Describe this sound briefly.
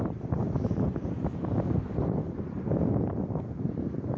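Wind buffeting a phone's microphone outdoors: a low, uneven rumble that swells and drops in gusts.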